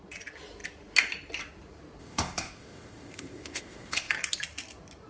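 Eggs being cracked on a glass mixing bowl: a few separate sharp taps and cracks of eggshell on glass, then a quick cluster of clicks near the end as the second egg is broken open.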